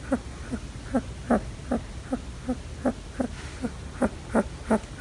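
Soft, short pitched sounds from a dog, repeating in a steady rhythm of about two and a half a second.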